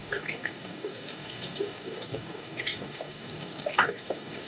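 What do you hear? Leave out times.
Rain falling, with many irregular drops tapping and dripping close by over a steady hiss.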